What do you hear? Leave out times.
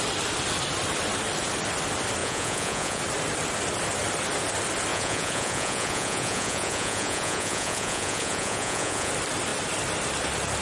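Heavy rain pouring steadily onto a flooded road, a constant hiss.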